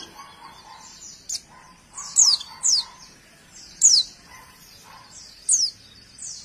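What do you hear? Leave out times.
White-eye (pleci) singing its rapid 'tembakan' volley.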